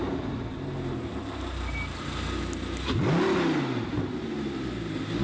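Audi R8 V10 5.2 engine being blipped at standstill through an Xcentric valvetronic exhaust with its valves closed. The revs fall back to idle from a blip, then rise and drop again quickly about two and a half seconds in and once more near the end.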